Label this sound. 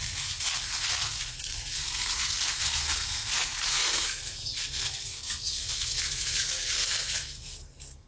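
leaves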